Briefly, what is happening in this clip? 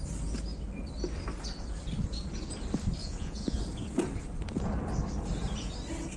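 A small knife cutting and scraping a ripe papaya over a stainless steel plate: scattered sharp clicks and slicing sounds, a few of them much louder than the rest, over a steady low background hum.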